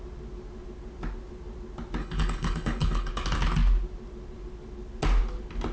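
Computer keyboard typing: a quick run of keystrokes starting about a second in, then one louder knock about four and a half seconds in.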